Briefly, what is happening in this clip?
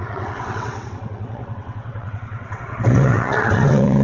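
Kawasaki Teryx S LE side-by-side's 800 V-twin idling steadily while highway traffic goes by in several whooshing swells.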